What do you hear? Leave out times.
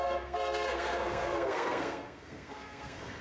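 Amtrak Acela high-speed trainset sounding its horn as it approaches.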